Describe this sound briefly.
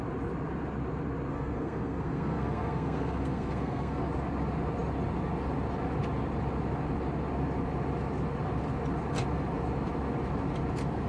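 Steady roar of a jet airliner's cabin in cruise: engine and airflow noise heard from a window seat beside the wing and engine.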